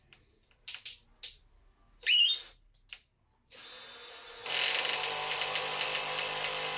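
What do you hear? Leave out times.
Handheld power drill running in repeated runs against wall board.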